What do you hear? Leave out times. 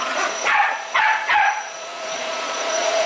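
A small dog barking rapidly and repeatedly at a running vacuum cleaner, whose steady whine carries on underneath.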